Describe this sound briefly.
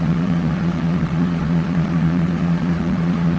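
Steady low mechanical hum with a faint hiss, even and unchanging throughout.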